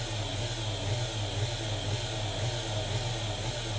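Homemade motor-generator rig running with a steady electric hum and an even whir above it.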